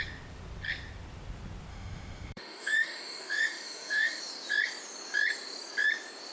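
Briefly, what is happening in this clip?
Keel-billed toucan calling.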